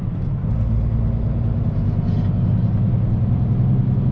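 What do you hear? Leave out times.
Scania truck's engine and tyre noise heard from inside the cab while driving, a steady low drone.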